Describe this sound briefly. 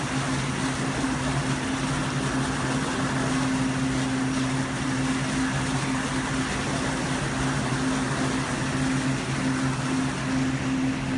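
Steady machine hum and the roar of water being churned by the agitator inside a stainless food-processing cook vessel.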